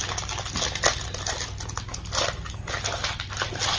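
Plastic snack packet crinkling as it is handled and pulled open: an irregular rustling crackle, loudest a little after three and a half seconds in.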